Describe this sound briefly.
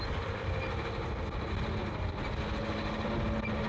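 Tracked Bradley fighting vehicle's diesel engine running as it drives on its tracks, a steady low engine note with a few whining tones sliding up and down in pitch.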